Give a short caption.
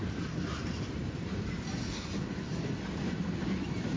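Freight cars of a passing train rolling by at close range.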